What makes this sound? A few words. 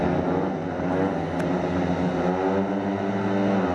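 speedway motorcycle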